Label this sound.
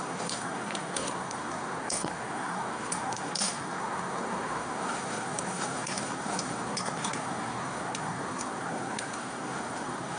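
carabiners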